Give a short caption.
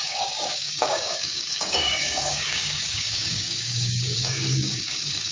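Pointed gourd (potol) pieces hitting hot oil in a metal wok.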